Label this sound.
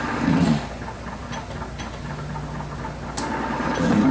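ventilator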